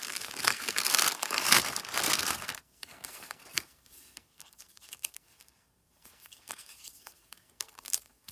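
A shopping bag rustling and crinkling for about three and a half seconds as items are pulled out of it, then much quieter crinkles of cosmetic sample sachets and a few small taps as packaged compacts and boxes are set down.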